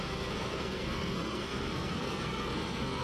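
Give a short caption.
Diesel engines of two tractors running steadily under load, a Swaraj 843 XM three-cylinder hauling a loaded sand trolley while a chained tow tractor pulls it, with the tyres churning through shallow water.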